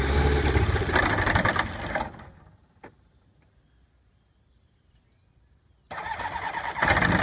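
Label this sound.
engine starter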